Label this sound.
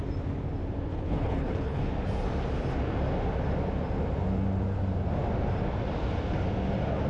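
truck engine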